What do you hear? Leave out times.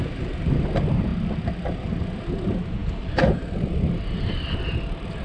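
Wind rumbling on the microphone and the rolling noise of a bicycle ride on a concrete sidewalk, with irregular knocks and rattles scattered throughout.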